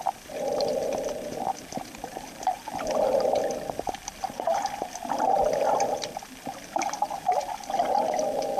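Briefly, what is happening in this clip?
A swimmer's breathing heard underwater, muffled and rhythmic.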